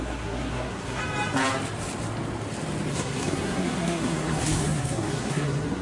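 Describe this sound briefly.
Metal clicks and clinks of a worn motorcycle roller chain being handled at a steel bench vise.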